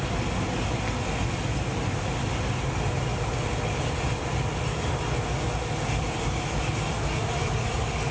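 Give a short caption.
Engines of classic pickup trucks running steadily as they cruise slowly past one after another.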